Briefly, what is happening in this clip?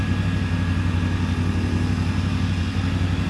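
Quad (ATV) engine running steadily with the throttle varied: its pitch wavers up and down.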